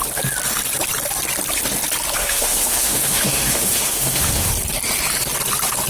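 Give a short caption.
Recorded water being poured and stirred by hand, a steady trickling and splashing wash.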